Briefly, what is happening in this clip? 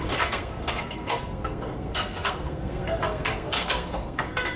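Steel ring spanner clinking against the bolts and steel tube frame of a mini crane stand as its bolts are tightened: irregular sharp metal clicks and clinks throughout, over a steady low background rumble.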